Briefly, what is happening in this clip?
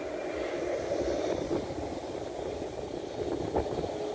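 Distant, steady jet engine rumble from a Boeing 737 MAX 8's CFM LEAP-1B engines at taxi power, with wind gusting on the microphone.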